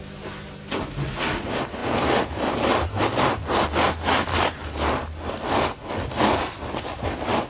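A hand tool scraping over a sheepskin in quick, even strokes, about three a second, starting about half a second in: a tanner working the hide.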